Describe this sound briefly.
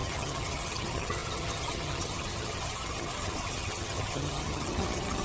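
Rain-swollen seasonal stream rushing steadily over rocks and small drops, with a steady low hum underneath.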